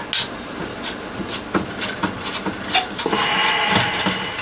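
A screwdriver and small parts being handled inside a plastic computer case while a small grounding lead is freed: one sharp click about a third of a second in, then faint light ticks and a soft scraping in the second half.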